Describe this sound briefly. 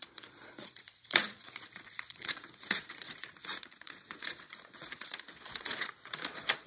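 Brown kraft paper wrapping being torn and crumpled by hand, in irregular rustles and rips.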